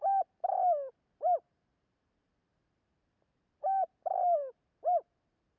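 Spotted dove cooing: a three-note phrase of a short coo, a longer coo that falls at its end, and a short coo. The phrase is given twice, about three and a half seconds apart.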